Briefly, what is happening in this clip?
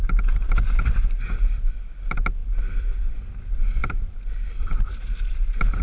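Mountain bike rolling fast over a rough, rutted dirt track, with wind buffeting the microphone as a constant low rumble and frequent knocks and rattles from the bike over bumps.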